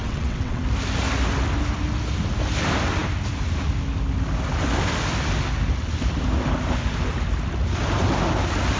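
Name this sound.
lake waves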